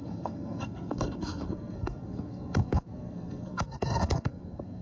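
Engine idling steadily, with a series of sharp knocks and clanks over it from about a second in.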